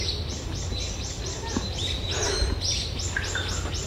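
A songbird calling a fast run of short, high, downward-sliding notes, about four a second, over a steady low rumble.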